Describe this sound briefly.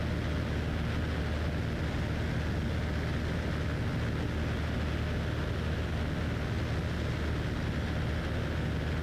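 Cessna 172 engine and propeller droning steadily in level cruise flight, heard inside the cockpit, with a deep hum under a constant rushing noise.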